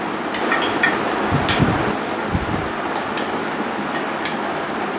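Metal spoon clicking against a glass bowl while stirring whipped cream and mango pieces: scattered light ticks over a steady background hiss.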